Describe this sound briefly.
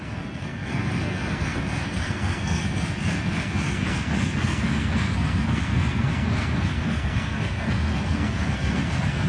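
A CSX manifest freight train's cars rolling past close by, a loud, steady noise of steel wheels running on the rails.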